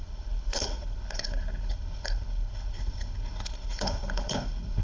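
Hands opening a chocolate surprise egg and handling its plastic toy capsule: faint crinkling and small clicks, with one sharp click under a second in and a quick cluster of clicks near the end.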